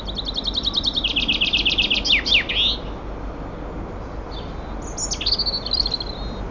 Nothe Gdns, Weymouth, Dorset, UK - Nothe Gdns